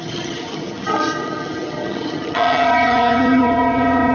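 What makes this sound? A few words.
church bell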